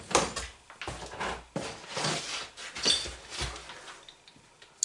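Hands rummaging in a cardboard box, rustling and scraping the cardboard and packing as a metal clamp is lifted out, with a short sharp click near the end.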